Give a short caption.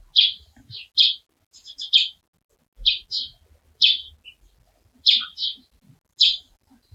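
A small songbird chirping over and over.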